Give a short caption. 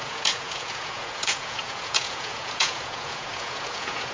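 Small laser-cut 3 mm MDF parts being handled.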